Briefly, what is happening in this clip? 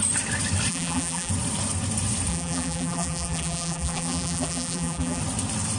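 Metal cooking pots being handled on a gas stove: a few short clinks and knocks of a steel steamer pot against the cooking pot, over a steady low rumble.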